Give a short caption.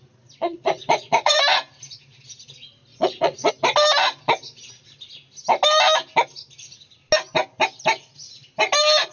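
Chickens calling over and over.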